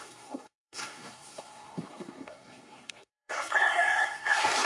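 A rooster crowing loudly in the last second and a half, a held call with a steady pitch, after quieter rustling of leafy stems being handled. The sound drops out briefly twice.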